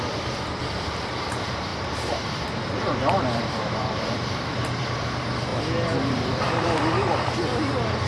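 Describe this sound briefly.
SEPTA Silverliner IV electric multiple-unit train passing close at speed.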